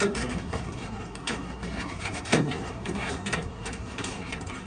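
A metal poker rod scraping and clicking inside the fire chamber of a Big Horn wood pellet pizza oven as it stirs the ashes. Irregular scraping with a few sharper clicks; the loudest comes about two and a half seconds in.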